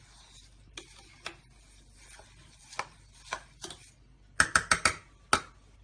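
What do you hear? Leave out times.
A spatula stirring coarse-ground coffee and water in a stainless steel pot, giving scattered scrapes and sharp knocks against the pot.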